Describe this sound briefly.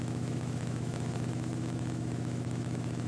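Motorboat engine pulling a water skier at a steady speed, a constant drone with no change in pitch, over a steady hiss of water and wind.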